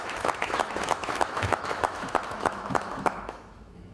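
Audience applauding, many hands clapping together, dying away about three and a half seconds in.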